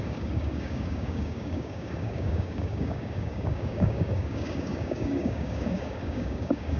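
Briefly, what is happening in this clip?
Freight train of tank cars rolling past on the rails, making a steady low rumble.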